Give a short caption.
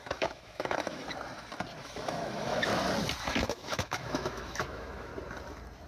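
Skateboard wheels rolling on smooth concrete, with sharp clacks of the board hitting the ground.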